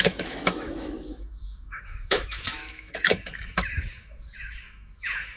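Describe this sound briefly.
Air rifle shooting a string of shots.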